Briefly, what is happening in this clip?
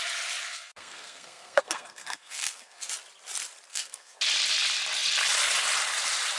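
Fish fillets and sliced garlic sizzling in a pan.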